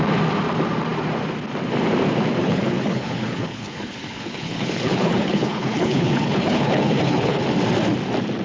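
Vintage open-top staff car's engine running as it drives, its tyres crunching over a gravel road.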